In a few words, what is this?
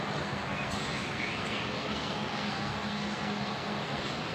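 ambience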